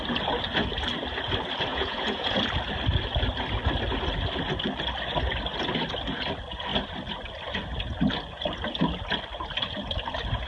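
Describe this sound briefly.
Water splashing and gurgling against the hull of a small duck punt under sail, steady throughout, with an uneven low rumble of wind on the microphone.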